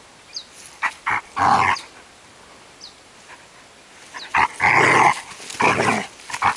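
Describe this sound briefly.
Two dogs, a black puppy and a white adult dog, play-fighting: play growling comes in irregular bursts.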